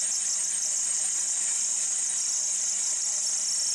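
Chester DB10 metal lathe running steadily while a drill in the tailstock bores into a spinning brass workpiece: an even high hiss over a steady low hum.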